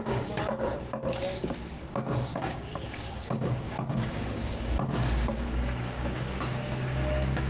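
Over a dozen sharp knocks and chops on a wooden butcher's chopping block as goat meat is cut and handled, spaced unevenly. A low hum sits underneath and grows louder in the second half.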